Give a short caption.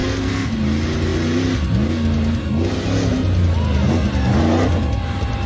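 Off-road race vehicle's engine revving hard around a dirt course, its pitch climbing and dropping several times as it accelerates and backs off.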